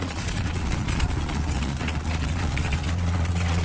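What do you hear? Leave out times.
Heavy hail and rain pelting a semi-truck's cab and windshield, heard from inside the cab, over the steady hum of the truck's engine.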